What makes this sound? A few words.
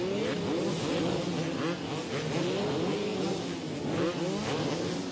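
motorcycle engine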